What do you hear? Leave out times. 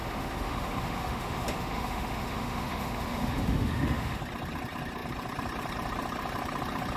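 Scania R truck's diesel engine idling steadily, with a couple of brief handling knocks.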